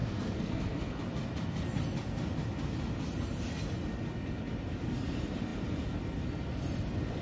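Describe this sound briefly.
Double-stack intermodal container well cars rolling past at close range: a steady heavy rumble and rattle of steel wheels on the rails, with brief high-pitched wheel squeals now and then.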